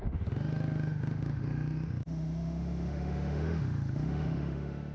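Pit bike engine revving up and holding at steady revs as the bike takes a dirt jump, with a very brief dropout a little over two seconds in. The sound fades out near the end.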